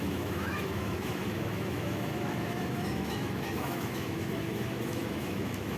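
Busy street ambience: a steady rumble of passing traffic with background voices.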